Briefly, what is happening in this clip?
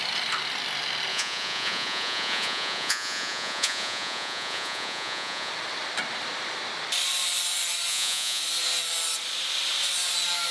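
Handheld angle grinder grinding the edge of a steel saw blade, its whine wavering in pitch as the load on the disc changes.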